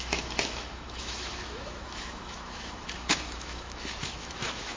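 Boots walking on gravel: irregular footsteps with a few sharper clicks or knocks, the loudest about three seconds in.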